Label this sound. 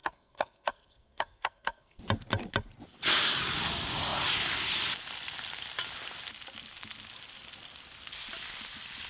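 chopping and frying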